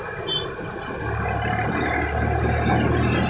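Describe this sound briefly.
Heavy rain hissing down on a road, with vehicles driving over the wet surface.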